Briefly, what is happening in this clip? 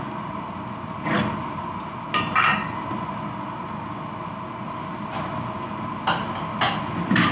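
A spoon clinking and scraping against a large aluminium cooking pot during stirring: scattered sharp knocks.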